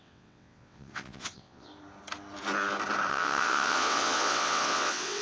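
Top House 1800 W canister vacuum cleaner switched on by its foot switch: after a few clicks, its motor starts about two and a half seconds in and runs loud with a steady high whine over rushing air, dipping briefly about five seconds in. It sounds very rough ('muy feo'), a waterlogged motor that the owner suspects of worn carbon brushes or bearings.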